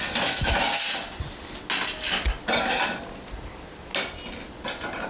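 Metal utensil clinking and scraping against a stainless steel pot as food is dished out, in irregular bursts with short pauses between.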